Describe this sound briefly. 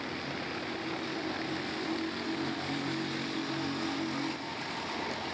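Several racing kart engines running at speed as the karts lap the circuit, a continuous drone.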